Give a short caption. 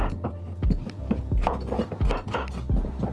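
Chef's knife chopping raw potatoes into chunks on a wooden cutting board: a quick, uneven run of sharp knocks as the blade cuts through and strikes the board.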